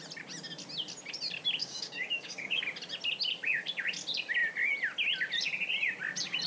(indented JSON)
{
  "title": "tondatei.de: rheindelta, fussach, vogelreservat",
  "description": "vogelgezwitscher, vogelgesang, schiff",
  "latitude": "47.50",
  "longitude": "9.67",
  "altitude": "396",
  "timezone": "Europe/Berlin"
}